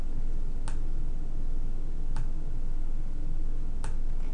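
Low steady hum of room or microphone noise, with four faint, short computer mouse clicks spread through it.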